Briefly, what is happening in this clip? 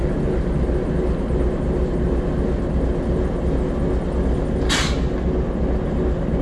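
Class 04 diesel shunter's engine running steadily as it hauls the Class 11 along the depot roads.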